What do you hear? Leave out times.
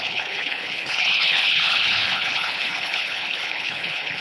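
Veg pakoda batter sizzling as it deep-fries in hot oil: a steady, hissing crackle of bubbling oil.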